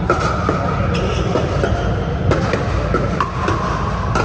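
Pickleball paddles striking a hard plastic ball in a quick exchange: about ten sharp pops, roughly two a second and uneven in strength, over a steady background hum.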